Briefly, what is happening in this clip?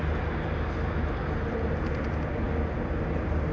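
Tour bus running at road speed, heard from inside the cabin: a steady low engine hum over road noise, with a few faint ticks and rattles.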